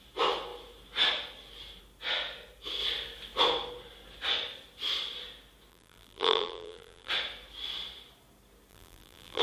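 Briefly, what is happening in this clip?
A man's hard rhythmic breathing while doing kettlebell snatches.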